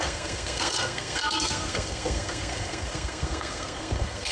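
Sliced onions and green chillies sizzling in hot oil in a metal pot, with a steady hiss. A metal spoon clinks and scrapes against the pot three times as they are stirred.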